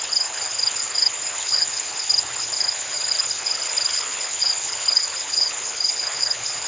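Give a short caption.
A chorus of insects such as crickets: a steady high-pitched buzz with a faster, rapidly pulsing trill just below it, unchanging throughout.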